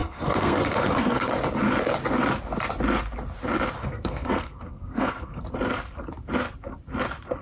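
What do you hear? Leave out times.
Close-up crunching and chewing of thick, kettle-style Lay's Crunch Tators potato chips.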